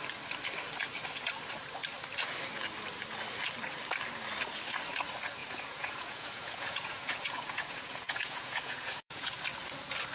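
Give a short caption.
Steady, high-pitched drone of forest insects, crickets or cicadas, with scattered small clicks and taps over it.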